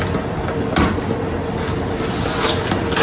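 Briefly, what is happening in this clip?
Cardboard packaging handled and opened by hand.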